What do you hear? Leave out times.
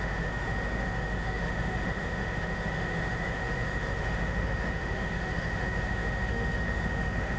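Helicopter in flight heard from inside the cabin: a steady loud rotor and engine drone with a fast low beat and a high steady whine.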